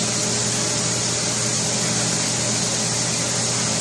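Steady mechanical hum with an even hiss, unchanging throughout and with no distinct knocks or strokes.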